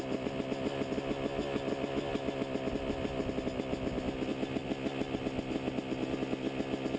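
2005 Yamaha YZ250 two-stroke single-cylinder dirt bike idling steadily under the rider, with an even, fast pulsing beat and no revving. There is a short click near the end.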